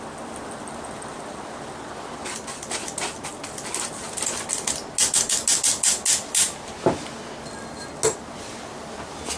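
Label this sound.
clicking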